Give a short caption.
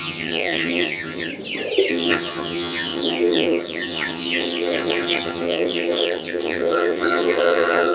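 Pigeons cooing and chickens and chicks calling in a coop, with wings flapping now and then.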